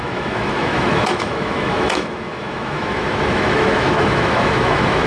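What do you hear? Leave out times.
Steady din of an arcade room, with three sharp clicks.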